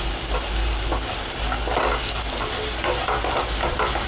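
Cashews, raisins and grated coconut frying in ghee in a pot, a steady sizzle under irregular scrapes of a wooden spatula stirring them, with one louder scrape about two seconds in.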